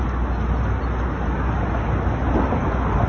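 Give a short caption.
Steady road traffic on the bridge roadway, cars and trucks passing in a continuous noise with a deep rumble underneath.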